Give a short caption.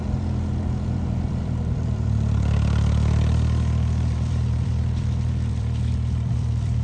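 Ford 4000 farm tractor's engine running steadily as it drives across a field with a rear-mounted rotary mower.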